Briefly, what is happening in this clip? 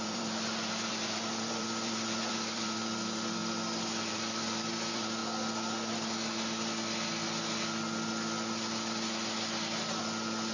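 Bench polishing motor running steadily with a hum, its cloth buffing wheel brushing against a small cast bronze piece pressed to it by hand.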